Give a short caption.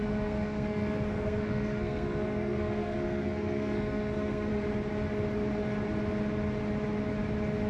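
Steady machinery hum of a large ship, holding several fixed tones over a low rumble without change.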